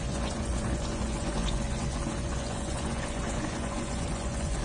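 Pot of chicken adobo simmering, with a steady bubbling and a faint steady hum under it.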